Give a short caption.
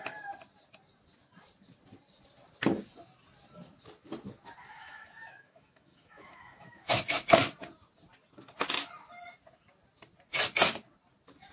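A cordless drill runs in several short bursts.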